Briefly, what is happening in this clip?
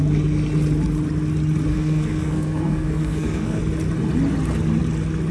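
Motorboat engine running steadily out on the river, a constant low drone that holds one pitch throughout.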